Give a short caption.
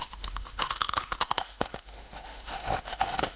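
Crushed ice being bitten and chewed, a dense run of crisp crackling crunches right at a clip-on microphone.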